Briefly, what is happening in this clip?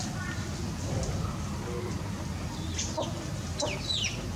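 Chickens clucking while foraging, with many short, high, falling chirps through much of it.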